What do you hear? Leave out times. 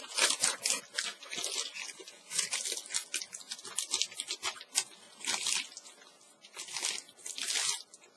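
Plastic mail bag crinkling and rustling in quick, irregular bursts as it is handled, with sounds like tearing.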